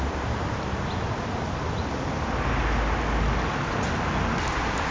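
Steady outdoor background noise: a low rumble with a hiss over it, and a few faint high chirps near the end.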